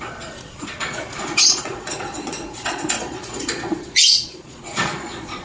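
Lovebirds calling: one short, shrill call, then a longer shrill call a few seconds later, with faint clicks between.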